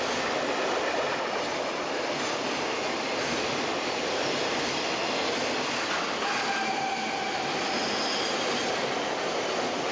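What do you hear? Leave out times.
Electric-hauled freight train of container wagons passing on steel rails.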